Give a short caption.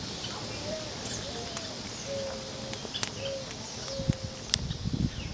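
Campfire crackling, with scattered sharp pops and snaps.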